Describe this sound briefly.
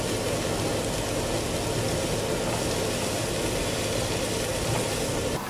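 Thinly sliced onion sizzling steadily in olive oil in a frying pan as it is stirred with a wooden spoon, over a faint steady hum.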